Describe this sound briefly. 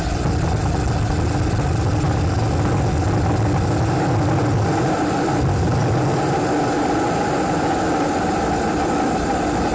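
Small demonstration ramjet engine running on a test stand: a loud, steady roar.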